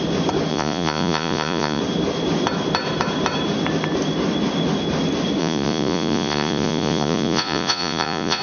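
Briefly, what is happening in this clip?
Ball-peen hammer striking hot steel on an anvil while a knife blank is forged: a few blows early on.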